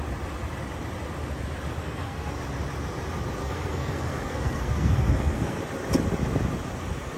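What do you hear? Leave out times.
Outdoor traffic noise from a nearby road with wind rumbling on the microphone.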